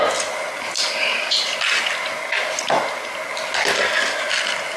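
Close-miked eating sounds: a sharp knock right at the start, then wet chewing and mouth clicks at irregular intervals. About four seconds in come a few quicker light clicks of a metal fork twirling spaghetti in a cardboard box.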